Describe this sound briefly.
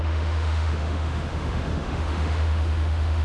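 Fishing boat under way trolling: a steady low engine drone under the rush of the churning wake, with wind buffeting the microphone.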